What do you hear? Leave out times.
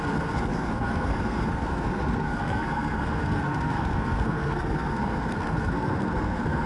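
Steady wind rush and road noise from a road bike riding at about 42–44 km/h, as picked up by a bike-mounted action camera, with a faint steady whine under the rush.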